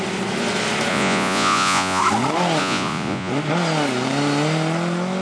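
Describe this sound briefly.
A Lada saloon rally car's four-cylinder engine revving hard on a stage.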